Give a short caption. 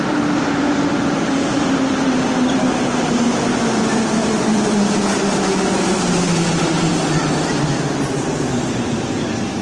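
A Moscow metro 81-717/714 "Nomernoy" train pulls into the station and slows to a stop, with rumbling wheels on the rails and a whine from its electric traction motors.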